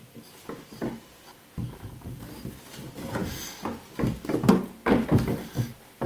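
Light thumps, taps and scrabbling of a young tabby cat's paws landing and skidding on a wooden floor as it jumps up and bats at a hand. Sparse at first, then a busy run of knocks from about two seconds in, loudest about three quarters of the way through.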